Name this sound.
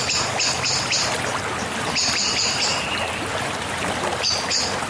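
bird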